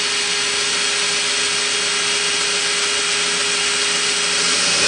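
Yellow DeWalt cordless drill running steadily with a 17/64 bit boring a hole in an aluminium transmission pan, an even motor whine at one speed. It stops suddenly at the very end.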